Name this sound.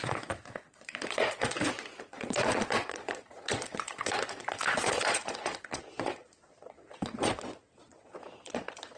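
plastic bag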